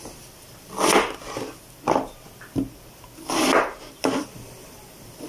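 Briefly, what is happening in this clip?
Kitchen knife cutting through a peeled gourd, each cut ending in a sharp tap of the blade on the cutting board.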